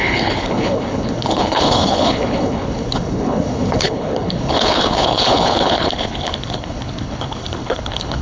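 Plastic bait packets and zip bags crinkling and rustling as they are handled, with a few sharp clicks along the way, the strongest about one and a half and three and a half seconds in.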